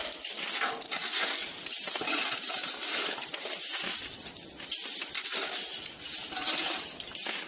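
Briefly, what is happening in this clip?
Shredded aluminium scrap rattling and clinking as a shovel scoops through the heap and tips it into a metal tub. The clinking of many light metal pieces is dense and continuous.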